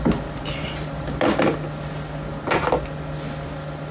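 A few sharp clicks and knocks of small objects being handled on a desk: one faint click, then the loudest knock about one and a half seconds in, and a double click near three seconds.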